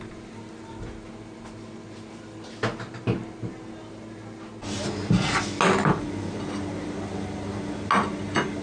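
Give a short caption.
Metal cake spatula scraping and clinking against a glass baking dish and a ceramic plate as a slice of cake is lifted out and set down. A few light clicks early.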